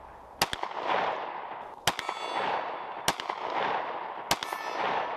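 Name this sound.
pistol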